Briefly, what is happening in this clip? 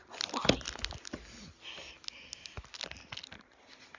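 Wrapped candy crinkling and rustling as a hand rummages through a stash of Halloween candy.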